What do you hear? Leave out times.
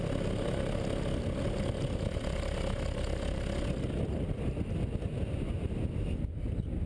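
Paramotor engine running steadily with wind rushing past the microphone.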